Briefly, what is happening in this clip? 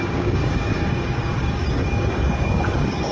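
NJ Transit Arrow III electric multiple-unit train rolling in along the platform as it arrives at the station, its wheels rumbling and clattering over the rails. A steady high-pitched squeal runs through most of it as the train slows.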